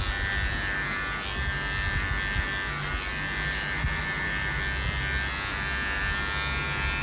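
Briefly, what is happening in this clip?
Electric pet grooming clippers switched on and running with a steady buzz, with scattered light knocks.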